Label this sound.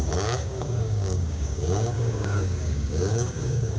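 race car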